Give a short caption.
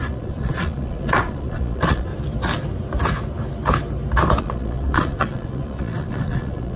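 Chef's knife chopping pineapple peel and core on a plastic cutting board.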